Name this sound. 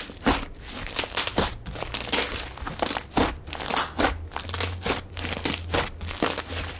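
slime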